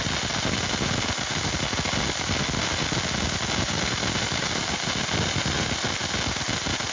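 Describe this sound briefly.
Black Cat Lost Temple firework fountain spraying sparks: a hiss with scattered sharp crackles.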